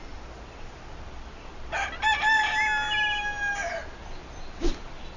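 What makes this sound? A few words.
rooster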